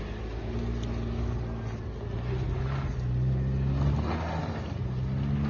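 An SUV's engine running, its revs rising and falling several times as it is driven on an off-road slope.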